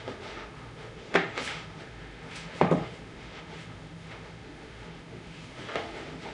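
Knocks and clunks of a gaming chair being handled during assembly: two sharp knocks about a second in, a louder, deeper thump about two and a half seconds in, and a lighter knock near the end.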